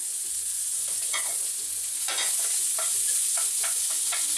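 Pumpkin cubes and chard sautéing in hot oil in a frying pan, with a steady sizzle. A wooden spoon stirs through them, scraping and knocking on the pan several times, most often in the second half.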